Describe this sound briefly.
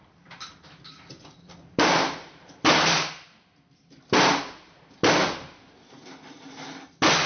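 Gunshots at a shooting range: many sharp, loud shots at irregular intervals, each with a short echo.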